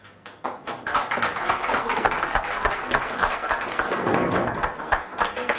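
A roomful of people applauding: a few scattered claps at first, swelling within about a second into steady applause that thins out near the end.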